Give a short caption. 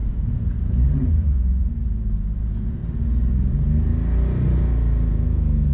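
Car engine heard from inside the cabin as the car pulls away and drives slowly.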